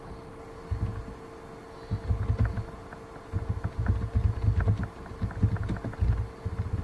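Typing on a computer keyboard: irregular runs of key clicks with dull thuds, over a faint steady hum.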